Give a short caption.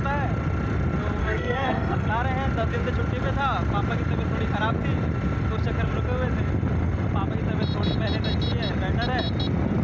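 Steady, loud wind buffeting the phone's microphone while riding a motorcycle at speed, with the bike's running and road noise underneath.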